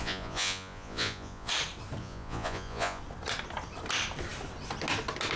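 Plastic airbox lid on a Toyota 2.8L turbo diesel being pressed into place and its clips snapped shut: a string of sharp plastic clicks and knocks.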